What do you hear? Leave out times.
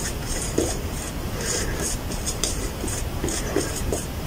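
Omega 10048 boar-bristle shaving brush lathering shaving cream on the face: faint, irregular scratchy brushing strokes.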